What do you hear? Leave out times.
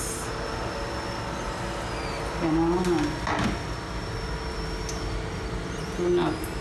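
A person's voice in a few short, faint snatches over a steady low hum.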